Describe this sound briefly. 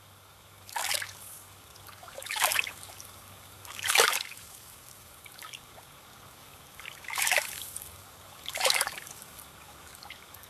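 Small waves lapping on a sandy lake shore.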